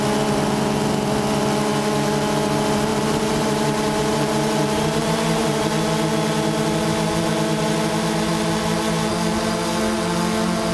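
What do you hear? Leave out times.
DJI Phantom 2 quadcopter's motors and propellers whirring steadily in flight, heard from the GoPro camera mounted on the drone. The pitch wavers slightly later on as the motors change speed.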